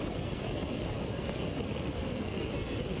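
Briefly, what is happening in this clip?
Honda ST1300 sport-touring motorcycle cruising at steady road speed: a constant rush of wind on the bike-mounted camera's microphone, with engine and tyre noise beneath it.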